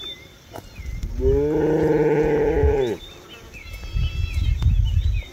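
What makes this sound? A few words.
call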